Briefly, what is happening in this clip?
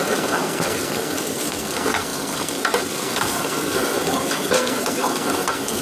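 Food sizzling on a hot griddle, with a spatula or tongs clicking and scraping against the metal many times.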